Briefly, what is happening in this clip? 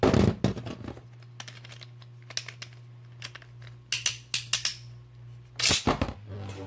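Plastic Beyblade Burst Rise spinning tops, Dusk Balkesh and Right Artemis, clacking against each other and the plastic stadium wall as they battle.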